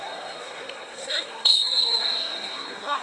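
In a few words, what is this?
whistle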